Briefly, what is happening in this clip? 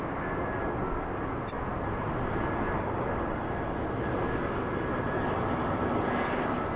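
Jet engines of an Airbus A320-family airliner on final approach with gear down: steady jet noise, with a whine that falls slowly in pitch as the aircraft passes.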